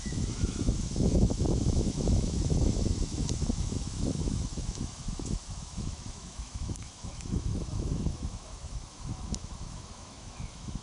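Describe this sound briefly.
Outdoor ambience.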